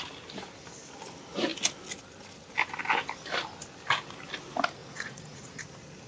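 Baby macaque gnawing on a dry stick and shuffling through dry leaf litter: faint, scattered crunches, crackles and small clicks at an irregular pace.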